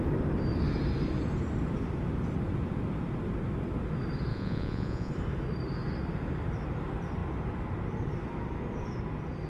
from the window, evening sounds of trafic and birds